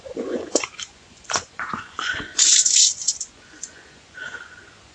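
Small hard craft pieces clicking and rattling as they are handled and sorted through, with a few sharp clicks early and a louder stretch of scraping and rustling around the middle.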